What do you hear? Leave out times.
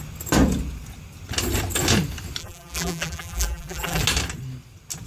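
Metal clicking and clanking as a floor jack is worked under a pickup's rear axle.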